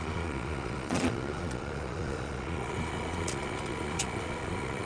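Steady low hum of running rooftop HVAC machinery, broken about a second in by one brief loud noise, with a few light clicks later.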